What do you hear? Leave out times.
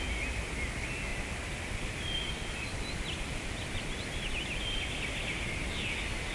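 Small forest songbirds calling.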